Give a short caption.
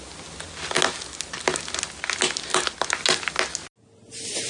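Hands squeezing, cracking and stretching slime: runs of crisp crackles, crunches and squishy clicks. The runs come in several short clips with sudden cuts between them.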